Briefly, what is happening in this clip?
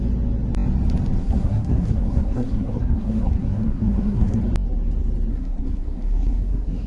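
A city bus's engine running and its road noise as it drives, heard from inside the cabin as a steady low hum.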